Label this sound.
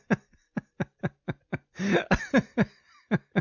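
laughter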